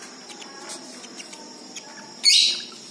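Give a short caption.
Baby palm squirrel giving short, high-pitched squeaking chirps while being handled.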